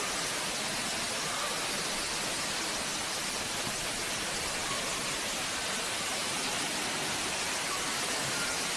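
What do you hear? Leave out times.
Steady rushing of a tall indoor waterfall, water pouring in several streams down a plant-covered artificial mountain and splashing below.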